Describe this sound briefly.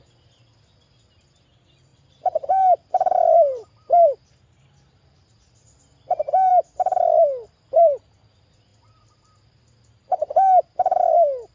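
Spotted dove cooing: a three-note phrase, a short coo, a longer rolling coo and a short closing coo, each note falling in pitch.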